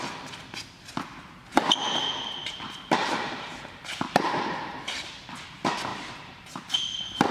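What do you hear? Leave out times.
Tennis rally on an indoor hard court.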